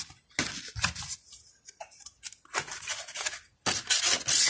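Paper CD booklet being handled and its pages flipped, rustling in several short bursts, the loudest about three quarters of the way through.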